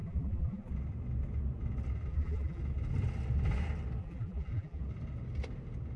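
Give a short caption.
Car driving on town streets.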